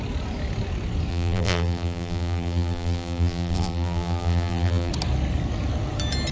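Steady low rumble of motor traffic in a busy street. A few sharp knocks are heard, and a brief high-pitched ringing tone comes near the end.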